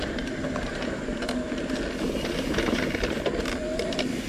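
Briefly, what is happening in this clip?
Bicycle riding along a dirt trail: a steady whine with a rapid scatter of clicks and rattles throughout.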